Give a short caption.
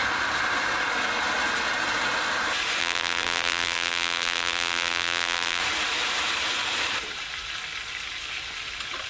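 Beef intestines (daechang) sizzling in a pan over a high-power gas burner turned up high.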